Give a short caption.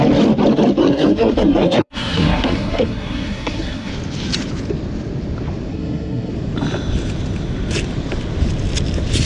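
A bar of surf wax rubbed fast back and forth over a surfboard deck, a loud scraping rub.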